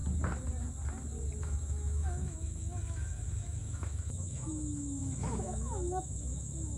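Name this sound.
insects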